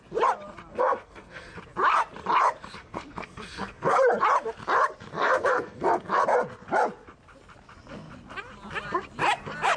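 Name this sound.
dog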